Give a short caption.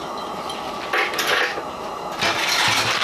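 Parts of a sheet-metal camp wood stove being handled and fitted.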